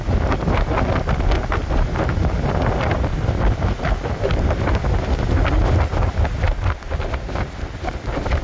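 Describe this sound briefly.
Strong wind buffeting the microphone in irregular gusts, over the rush of heavy surf breaking on the shore.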